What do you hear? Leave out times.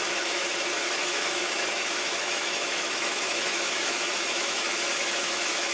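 A steady electrical hum with several fixed tones.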